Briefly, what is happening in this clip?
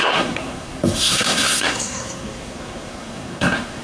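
A cat pawing and swatting at a rubber modeling balloon.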